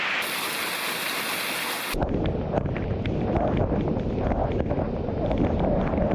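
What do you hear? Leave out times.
Steady heavy rain.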